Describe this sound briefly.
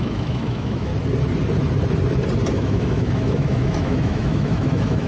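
Potato-handling machinery running: a conveyor belt and crate filler loading seed potatoes into wooden crates, a steady mechanical rumble with potatoes tumbling.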